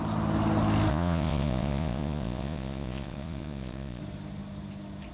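A motor vehicle passing by: its engine grows louder to a peak about a second in, then fades away slowly.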